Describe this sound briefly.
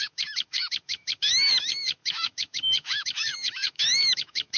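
Bird-lure (suara pikat) recording of small songbirds in an agitated 'ribut kejepit' distress chatter, with prenjak lumut combined with mangrove whistler (kancilan bakau) and olive-backed sunbird (sogok ontong) calls.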